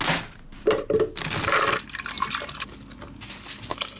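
Milk pouring into a blender jar onto fruit and protein powder, with a few sharp knocks and clinks of ingredients going into the jar.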